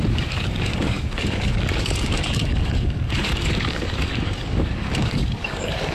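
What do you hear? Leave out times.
Mountain bike ridden along a gravel and rock forest trail, heard through an action camera.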